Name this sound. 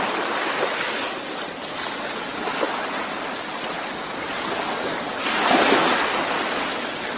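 ocean waves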